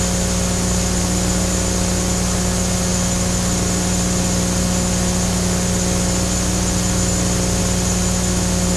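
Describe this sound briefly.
Steady electrical mains hum with a faint hiss underneath, unchanging, with no other sound.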